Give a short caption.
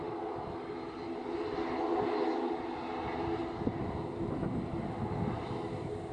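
ATR 42 twin-turboprop airliner taxiing with its engines at low power: a steady propeller and turbine drone with several held tones over a rumbling low end.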